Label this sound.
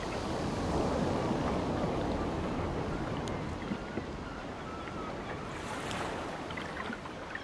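ocean waves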